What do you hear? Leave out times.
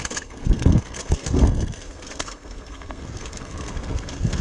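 Giant Talon 3 29er hardtail mountain bike ridden fast over a rocky, rooty dirt trail: tyres rolling on dirt and stones with a steady run of rattles and clicks from the bike, and heavy low rumbles of wind on the camera microphone in several stretches.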